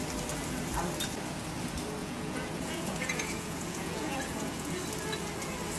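Food sizzling steadily in oil on a hot flat steel griddle, with a few light clicks of a metal spatula and knife on the plate.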